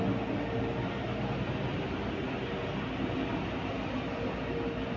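Steady engine and road noise of heavy vehicles at a steep hairpin bend, a bus climbing uphill past a stopped truck, with a faint steady hum.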